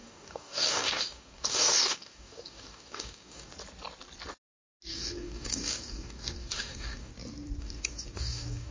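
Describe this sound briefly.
A person biting and chewing crunchy food, with several short bursts of crunching and quieter chewing between them.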